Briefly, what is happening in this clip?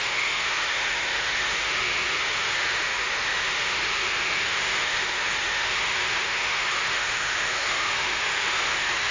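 Handheld electric car polisher running steadily with its foam pad pressed on painted bodywork, buffing the paint with rubbing compound.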